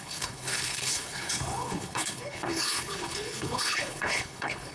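Chef's knife chopping green onions on a wooden cutting board: a series of sharp knocks of the blade on the wood at an uneven pace, several of them close together near the middle and toward the end.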